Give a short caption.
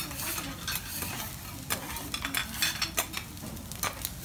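Garlic rice frying on a hot steel teppanyaki griddle, sizzling steadily, with rapid clacks and scrapes of metal spatulas chopping and turning the rice against the plate.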